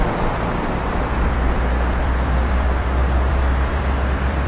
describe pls
Soundscapes > Urban
Busy Street No People - Turin
Daytime recording of a busy street taken from a condominium balcony. Recorded with a Zoom H1essential
car, city, day, stereo-recording, street, street-noise, traffic, truck